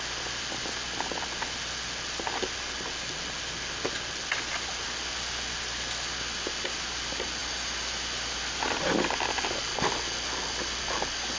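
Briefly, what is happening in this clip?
Underwater ambience: a faint steady high whine under scattered soft clicks and ticks.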